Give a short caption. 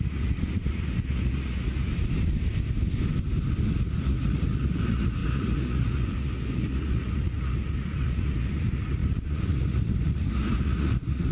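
Wind noise from air rushing over a paraglider's body-worn camera microphone in flight: a steady, loud, low rumble.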